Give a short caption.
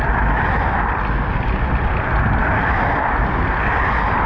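Wind buffeting a bicycle-mounted camera's microphone over the rumble of road riding.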